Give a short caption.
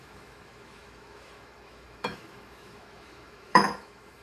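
Glass kitchenware clinking against a large glass mixing bowl.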